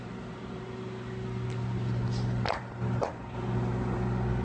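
Microwave oven running with a steady low hum. Two sharp knocks, about half a second apart, come just after the middle.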